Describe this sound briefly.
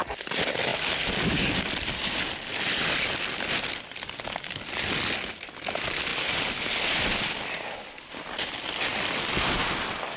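Ice-fishing tent fabric and gear rustling and crinkling as the tent is set up on the ice.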